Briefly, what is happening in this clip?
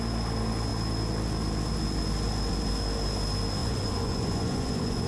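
DHC-6 Twin Otter seaplane's twin PT6A turboprop engines and propellers running steadily at low taxi power as the floatplane taxis slowly on the water. It is an even propeller drone with a thin, steady high whine over it.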